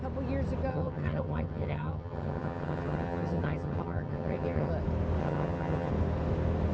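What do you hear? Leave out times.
A 2015 Honda Forza 300 scooter's single-cylinder engine runs at a steady cruise, with road and wind noise, under nearly continuous talking.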